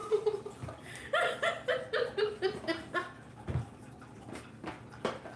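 High-pitched laughter: a short whoop, then a quick run of about nine 'ha' pulses that fall in pitch, followed by a few soft clicks and smacks.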